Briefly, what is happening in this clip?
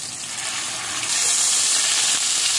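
Minced-meat and zucchini cutlets sizzling as they fry.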